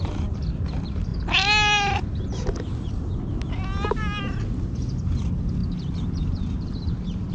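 Black stray cat meowing: one long, loud meow about a second in, then a shorter call about four seconds in, over a steady low rumble.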